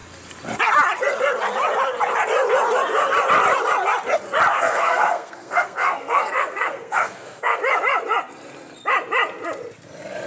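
Stray dogs barking and yipping. There is an unbroken run of yelping from about a second in to about five seconds, then short separate barks and yips.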